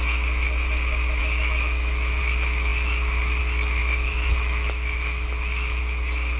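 Steady frog chorus, a continuous high trilling band, heard over a strong electrical hum and hiss from the nest-box camera's audio.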